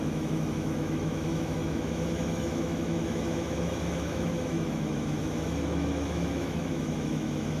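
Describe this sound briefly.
Heavy diesel engines of a Hitachi EX3600 mining excavator running steadily under load as it loads a haul truck. The deep engine note shifts a little in pitch a few times as the machine works.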